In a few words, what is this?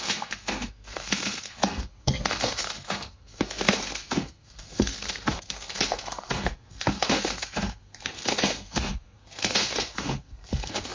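slime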